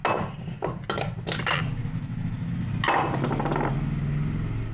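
Steel mixer-grinder jar and other kitchenware being set down and handled on a kitchen counter: a quick run of knocks and clinks in the first two seconds, then a louder knock about three seconds in, over a steady low hum.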